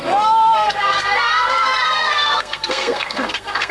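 A man's voice over a hand microphone, drawing one sound out into a long held, sung-like note for over a second, then breaking into quick talk near the end.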